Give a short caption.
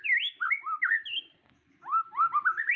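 White-rumped shama singing.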